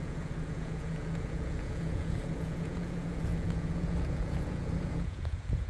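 Steady rain hiss under a low, even motor hum, like an engine running at a steady speed; the hum cuts off suddenly about five seconds in, leaving the rain.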